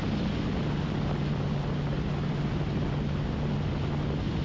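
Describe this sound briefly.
Wind rumbling on the microphone of a moving road vehicle.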